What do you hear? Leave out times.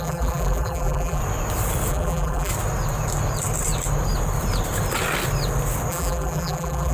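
A pet scops owl rustling its feathers as it spreads and shakes out its wings: a few short rustles.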